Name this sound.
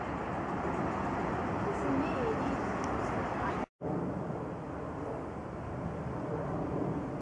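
siren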